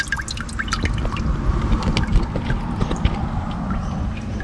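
Water dripping and splashing from a wet hand into a plastic bucket of water, a quick run of drips in the first second or so, then sparser ones.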